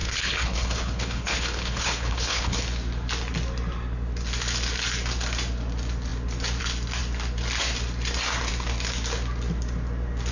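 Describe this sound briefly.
Trading-card pack wrappers crinkling and tearing as packs are opened by hand: irregular crackly rustles over a steady low hum.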